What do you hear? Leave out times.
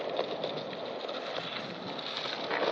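Skateboard wheels rolling over brick paving with a steady rough rumble, broken again and again by sharp clacks of the board being popped and landing.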